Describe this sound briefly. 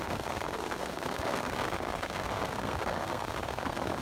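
Heavy rain falling steadily, an even hiss that holds without a break.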